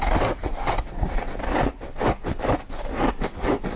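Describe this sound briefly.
Crunching of a white block of carbonate ice being bitten and chewed: a dense, unbroken run of crisp crackling crunches.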